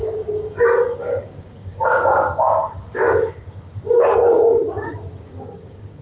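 Dogs barking in a shelter kennel block, in short bursts of a few barks about once a second.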